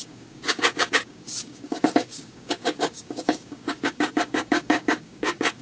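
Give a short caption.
Pencil lead scratching on paper in many quick short strokes.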